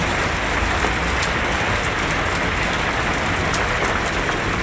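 Heavy rain pouring down on a flooded street, a steady, unbroken hiss of rain and water with a low rumble beneath it.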